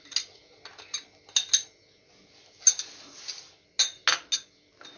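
Metal spoon clinking and tapping against a small glass bowl and the pressure cooker as salt is spooned onto raw mutton: a string of short, sharp, irregular clinks.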